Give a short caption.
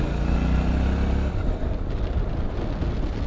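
Motorcycle engine accelerating.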